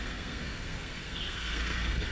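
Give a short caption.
Busy street traffic heard from inside a taxi: a steady engine and road rumble, with vehicle horns honking.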